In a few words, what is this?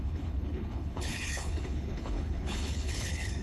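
freight train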